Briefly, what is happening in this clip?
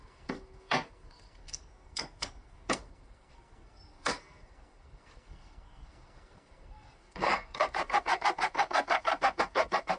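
A few sharp metal clicks and knocks as a homemade bench clamp, made from a bike sprocket and locking pliers, is handled and set on a wooden bench edge.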